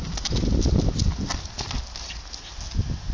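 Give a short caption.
A football being kicked and bouncing on asphalt: irregular sharp knocks, over a low rumble.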